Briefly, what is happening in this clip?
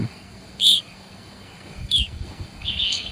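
Evening grosbeaks calling.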